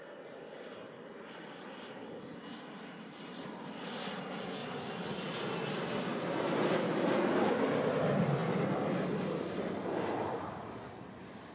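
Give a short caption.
Panavia Tornado jet passing low on landing approach with its gear down.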